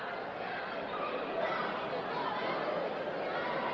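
Arena crowd chatter: a steady murmur of many overlapping voices in a large hall, with no single voice standing out.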